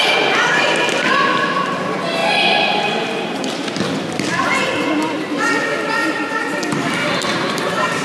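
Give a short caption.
Echoing indoor sports-hall din of a children's futsal game: high-pitched voices calling out in long shouts.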